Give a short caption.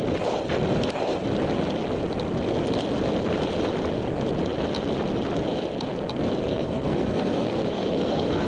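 Wind rushing over the camera microphone and mountain bike tyres rolling over a loose gravel trail at speed, with scattered rattles and clicks.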